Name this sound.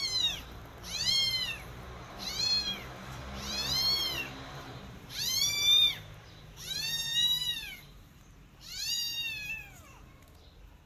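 kitten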